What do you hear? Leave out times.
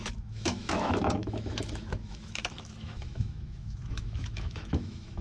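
Snapping turtle being butchered with a knife on a plastic cutting board: irregular clicks, knocks and cracks as the shell and joints are twisted and cut.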